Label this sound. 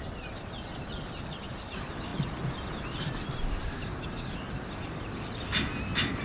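birds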